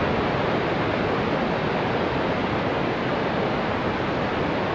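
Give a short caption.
Distant ocean surf, a steady, even wash with no separate wave breaks standing out.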